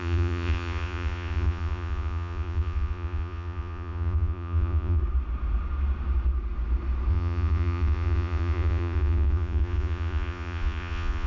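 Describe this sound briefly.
Ford Focus ST driving at speed, heard from outside the car: heavy wind buffeting on the microphone and tyre noise throughout.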